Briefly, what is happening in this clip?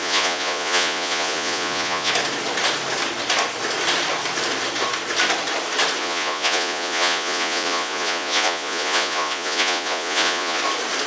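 Two office copiers' automatic document feeders running together, pulling sheets through for double-sided scanning: one is a reversing auto-duplex feeder that flips each page, the other a single-pass feeder that scans both sides at once. The sound is a steady mechanical whir with a dense run of rapid, irregular clicks and paper rustle as the pages feed.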